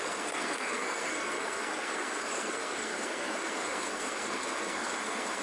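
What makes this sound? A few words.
insects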